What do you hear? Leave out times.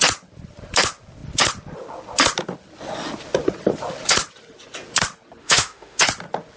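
Pneumatic brad nailer firing again and again, driving brads into pallet-wood slats.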